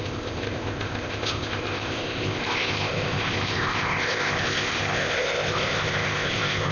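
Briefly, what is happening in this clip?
Model train running on the layout's track.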